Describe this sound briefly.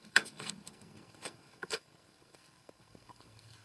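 Handling of a thin wooden strip being bent around a clamped cylindrical form: a few light clicks and knocks.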